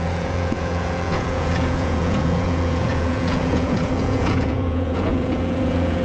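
Skid steer loader's engine running steadily up close while its bucket works broken slabs of old asphalt, with scattered knocks and scrapes of asphalt chunks against the steel bucket.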